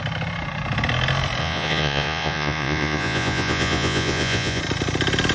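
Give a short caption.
Trials sidecar outfit's motorcycle engine running across grass, the revs rising and falling as it is ridden.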